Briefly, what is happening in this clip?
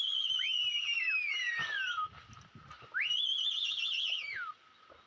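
A series of high whistles. Each one rises quickly, holds.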